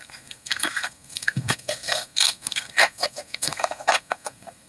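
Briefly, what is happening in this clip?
Foil seal being peeled off a plastic Nutella & Go! snack pot.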